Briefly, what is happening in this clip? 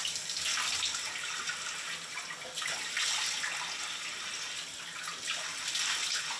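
Bathroom tap running into a washbasin with water splashing as a face is rinsed.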